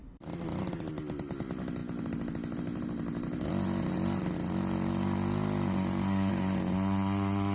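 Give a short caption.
Small engine of a power tool running, its pitch rising and falling several times as it is throttled.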